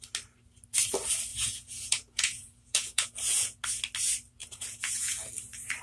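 A sheet of newsprint being folded in half and its crease pressed flat by hand: a string of short, hissy paper rustles and swishes as the paper slides under the palms.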